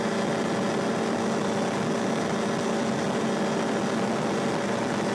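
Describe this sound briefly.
Drifter ultralight aircraft's two-stroke engine and propeller running steadily at a constant pitch in flight.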